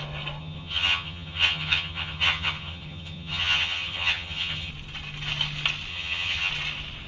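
H0-gauge Märklin model steam locomotive and passenger cars running on track, with irregular clicking and rattling over a faint hum that comes and goes.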